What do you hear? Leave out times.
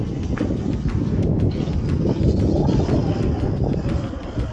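Mountain bike descending a dirt singletrack: a steady rumble of tyres rolling over dirt, with many quick clicks and rattles from the bike.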